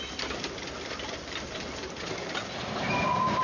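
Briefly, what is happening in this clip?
Replica Climax geared steam locomotive and its log cars rolling along the track, wheels and running gear clicking irregularly over a steady running noise.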